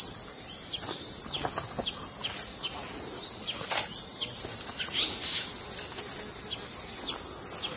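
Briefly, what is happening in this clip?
Japanese paradise flycatcher nestlings and the adult female calling back and forth at the nest.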